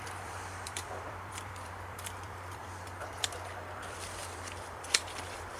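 Victorinox scissors snipping through thin hazel sticks: a few scattered short, sharp clicks, the loudest about five seconds in.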